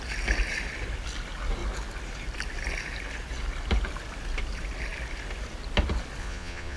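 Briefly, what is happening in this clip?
Kayak paddle strokes in calm lake water.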